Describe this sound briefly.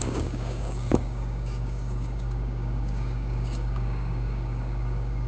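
Steady low hum throughout.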